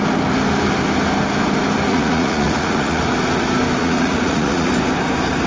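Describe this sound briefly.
Diesel engines of two tracked excavators running hard, with a Caterpillar 320 close by, while their buckets work wet mud and give a rough cracking and scraping noise.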